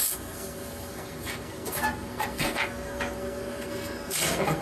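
A wire-feed welder's arc crackling as it tacks a door hinge, cutting off suddenly just after the start. Then come a few light clicks and knocks, and a louder rustling clatter about four seconds in as a nylon ratchet strap is pulled off the steel smoker door.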